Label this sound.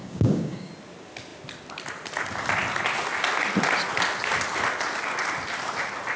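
applause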